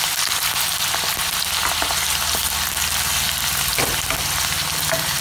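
Sliced onions sizzling in hot oil in a kadai as they fry toward browning, with scattered pops and the spoon clicking and scraping against the pan as they are stirred.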